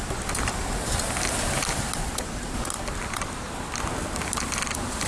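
Riding a bicycle along a concrete sidewalk: a steady low rumble of wind and tyre noise, with a few sharp clicks between about one and a half and three seconds in.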